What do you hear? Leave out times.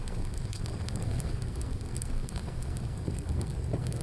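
A small fire crackling faintly with scattered sharp pops over a steady low hum.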